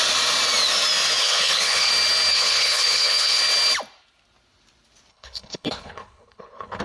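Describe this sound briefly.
An air tool fitted with a T50 Torx bit runs on the seat belt anchor bolt to back it out.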